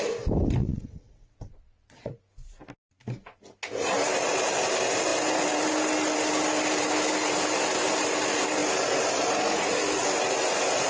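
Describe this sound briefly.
Handheld hair dryer blowing steadily at full power.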